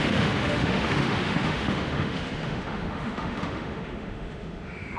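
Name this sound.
crowd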